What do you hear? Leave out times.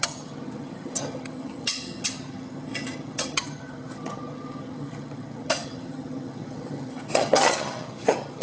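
Cordless impact driver working the hydraulic pump's mounting bolts in short, irregular bursts, with metallic clinks of tools and parts, over a steady low hum.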